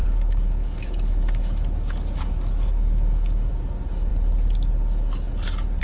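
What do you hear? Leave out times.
Close-up chewing and crunching of fried chicken fingers, with scattered sharp clicks of biting and mouth noise, over a steady low rumble inside a car cabin.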